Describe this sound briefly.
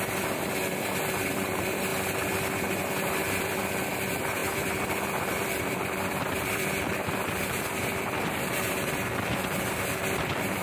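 Motor of a wooden longboat running at a steady cruising speed, holding one even pitch, over a steady rush of water and wind.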